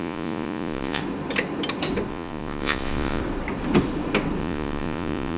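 Hino PDG-KV234N2 city bus heard from inside, its engine running with a steady low hum. Sharp, irregular clicks and rattles, nine or so, come through the first half, and the low rumble grows from about halfway.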